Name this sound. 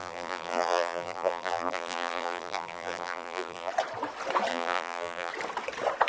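water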